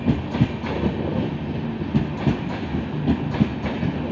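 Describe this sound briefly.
Indian Railways passenger coaches rolling past as the express pulls out of the station, their wheels clicking over the rail joints in a steady, repeating clickety-clack over a continuous rumble.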